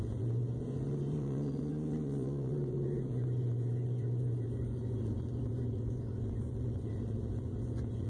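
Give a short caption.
LS1 V8 of a 1998 Pontiac Trans Am heard from inside the cabin while driving slowly.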